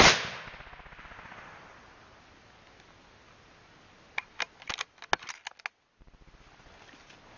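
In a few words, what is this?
rifle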